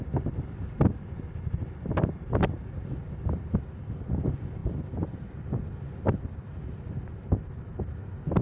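A car in motion, heard from inside: a steady low road rumble, broken by frequent irregular buffets of wind on the microphone.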